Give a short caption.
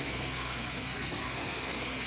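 Automatic cap assembly machine running at production speed: a steady, dense mechanical clatter and hiss with a low hum underneath.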